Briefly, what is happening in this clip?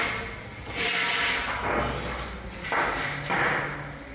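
Wooden skirting strip knocking against the tiled floor and wall as it is set in place: four knocks.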